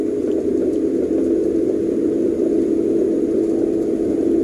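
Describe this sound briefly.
Steady drone of a car's engine and tyres heard from inside the cabin while driving, an even low hum with no sudden changes.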